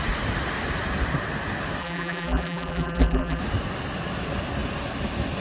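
Small waterfall pouring over a rock step into a river pool, a steady rush of water, with a few low thumps about halfway through.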